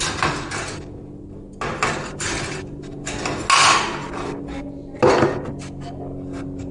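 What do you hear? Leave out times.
Clatter of things being handled at a wire bird cage: a run of small clicks and rattles.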